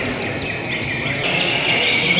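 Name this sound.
songbird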